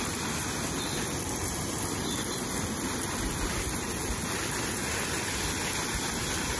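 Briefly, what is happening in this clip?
Water spraying from a garden hose spray nozzle onto shrubs and flower beds, a steady hiss.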